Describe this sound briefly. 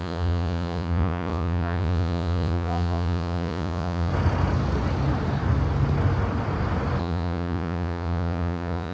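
City street ambience: road traffic running steadily along the adjacent road, a low engine rumble that swells and fades as vehicles pass.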